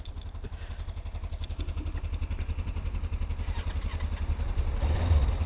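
Sport motorcycle engine running with a rapid low pulse, growing steadily louder as the bike moves off and loudest near the end.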